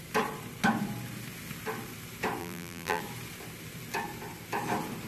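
Shish kebabs sizzling steadily over hot charcoal, with about ten sharp clicks of metal tongs against the skewers and the grill grate as the kebabs are handled.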